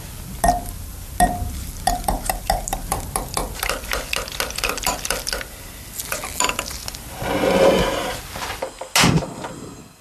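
Wire whisk beating eggs in a glass bowl, its tines clinking against the glass about five times a second. Near the end comes a short rushing sound, then one sharp loud click.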